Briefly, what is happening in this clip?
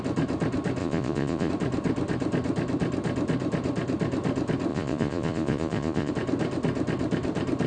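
CNY portable embroidery machine stitching a design at a fast, even rhythm, with the needle running steadily while the embroidery unit moves the hoop.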